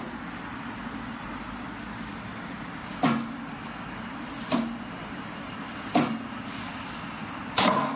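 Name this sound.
wooden dummy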